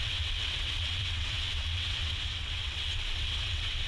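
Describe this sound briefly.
Wind buffeting an action camera's microphone as a mountain bike runs fast down a dirt trail, with tyre rumble and a steady high hiss throughout.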